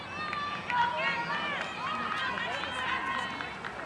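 Several high voices shouting and calling out over one another during play in a youth soccer game. The calls are short and overlapping, with no clear words.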